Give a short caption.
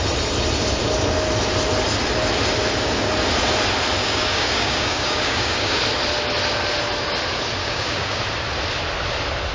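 Boeing 787-9's twin GEnx-1B turbofans at takeoff power as the jet goes away after takeoff.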